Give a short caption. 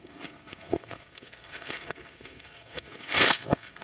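Plastic wrapper of a Nutella B-ready bar crinkling and tearing under the fingers, with handling of its cardboard box, heard played backwards.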